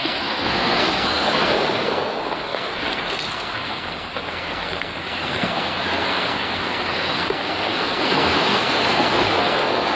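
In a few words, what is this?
sea waves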